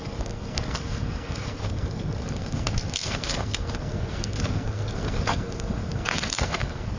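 A dry branch snapping as it is broken by hand: two clusters of sharp cracks, about two and a half seconds in and again near the end, over a steady low rumble.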